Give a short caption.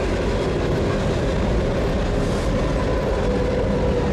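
Diesel locomotives at the head of a BNSF freight train running over a steel railroad deck bridge, with wheels clicking over the rail joints.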